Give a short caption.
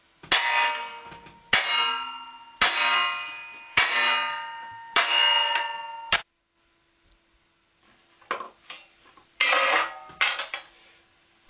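Hammer blows on steel plate, each a sharp clang that rings on and dies away.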